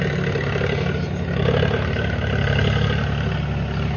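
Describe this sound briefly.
Diesel engines running steadily: a Sonalika tractor idling while a Sumitomo hydraulic excavator works its arm and bucket alongside.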